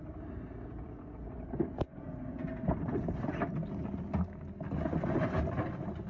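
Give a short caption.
A compact track loader tipping a bucket of limestone riprap onto a barge deck.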